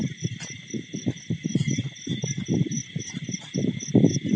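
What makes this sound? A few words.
cricket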